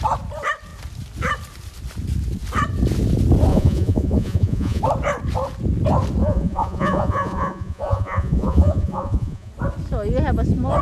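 Several dogs barking in short, repeated barks, with some longer wavering calls near the end, over a low rumble.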